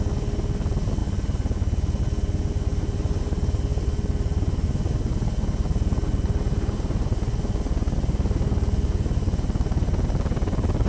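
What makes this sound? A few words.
helicopter engine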